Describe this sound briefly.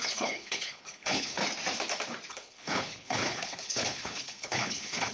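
Burnt plaster and wire-mesh lath being torn down by hand: about a dozen sudden crashes and rattles as chunks rip loose and fall, each tailing off into crunching debris.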